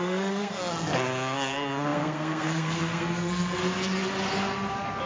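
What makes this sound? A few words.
car engine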